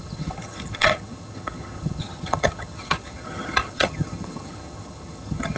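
Tape being handled and pressed onto a cardboard mock-up, with the cardboard rustling. A sharp tap about a second in is the loudest sound, and two more clicks come near the end of the rustling.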